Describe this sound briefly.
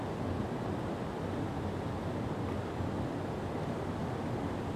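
Whitewater of a creek rushing over a low rock ledge in small rapids: a steady, full rushing noise.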